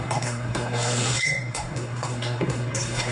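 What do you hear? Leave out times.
Metal fork clinking and scraping against a ceramic bowl while noodles are eaten: a run of small clicks, with a couple of brief ringing clinks.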